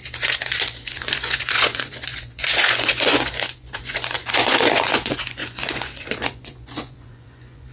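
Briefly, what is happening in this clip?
Foil wrapper of an NBA Hoops trading-card pack crinkling and tearing as it is peeled open by hand.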